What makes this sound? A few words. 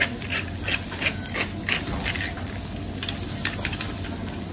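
griddle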